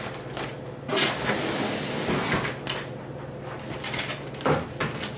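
Handling noises as a balloon arrangement and items on a table are moved: a knock about a second in, followed by rustling and rubbing for over a second, then a sharp knock about four and a half seconds in. A low steady hum lies under it.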